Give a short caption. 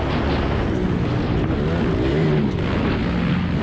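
Motocross motorcycle engine revving up and falling back again and again under racing throttle, with a steady low rumble of wind on the microphone.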